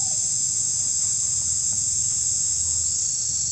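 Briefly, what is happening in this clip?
Insects droning steadily in a high, even buzz, over a low rumble.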